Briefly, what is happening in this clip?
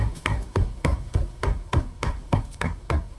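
Cleaver mincing meat on a chopping board.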